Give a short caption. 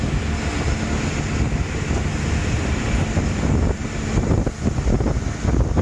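Suzuki outboard motor running at speed as the boat heads out.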